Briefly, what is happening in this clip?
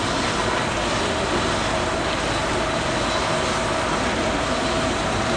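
Heavy squall rain pouring steadily onto a wet paved street and rooftops, a constant loud hiss.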